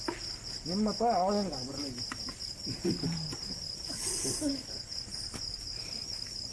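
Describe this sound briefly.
Insects calling with a steady, evenly pulsing high trill like crickets, joined by a few short bursts of people's voices.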